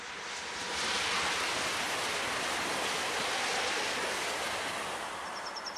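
ICE high-speed electric train passing at speed: a loud rush of wheel and air noise that swells about a second in and fades away near the end. A fast, high ticking trill starts near the end.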